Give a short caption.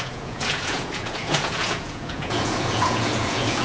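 Hot-spring water running from a spout into a wooden bathtub.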